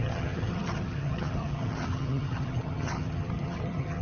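Footsteps on a paver deck over the steady low hum of the running pool pump.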